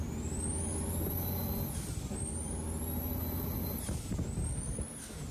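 Turbocharged diesel semi-truck engine pulling hard through the gears, its bigger-than-stock turbo whistling upward in pitch three times and dropping sharply at each shift over a steady low engine drone.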